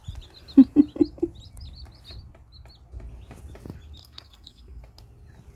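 Newly hatched Cheonggye chicks peeping in short high chirps, thickest in the first second and a half, with a mother hen giving four short low clucks about a second in.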